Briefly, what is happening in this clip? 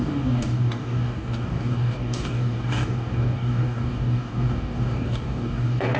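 Scattered light clinks of dishes and cutlery on a restaurant table.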